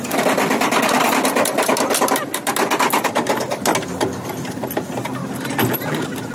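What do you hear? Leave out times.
A small machine running with a rapid, even ticking in two spells, with a single sharp knock between them.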